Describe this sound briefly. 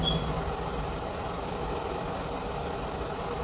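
A steady low mechanical drone, like a running engine or motor, begins abruptly and carries on unchanged.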